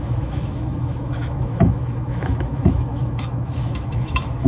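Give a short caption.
Close handling sounds while a headband is being put on: a few light knocks and clicks.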